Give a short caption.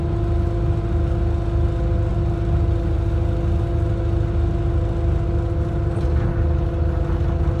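Boat engine running with a steady low rumble as the boat moves slowly.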